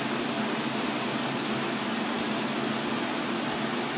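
Steady background noise: a constant hiss with a faint low hum, unchanging throughout, with no distinct sounds from the work.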